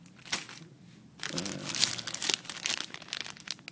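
Clear plastic bags crinkling as bagged plastic model-kit runners are handled and lifted out of the box. There is a short rustle about half a second in, then a longer stretch of crinkling from about a second and a half until shortly before the end.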